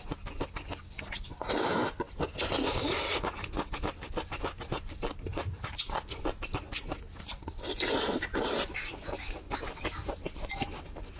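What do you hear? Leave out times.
Close-miked eating of noodle soup.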